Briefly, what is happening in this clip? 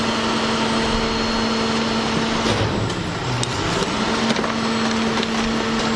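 A rear-loading garbage truck's diesel engine runs steadily at a low speed.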